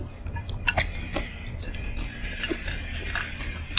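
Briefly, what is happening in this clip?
Close-miked eating sounds: a person chewing a mouthful of rice and side dishes, with wet mouth clicks and occasional crunches.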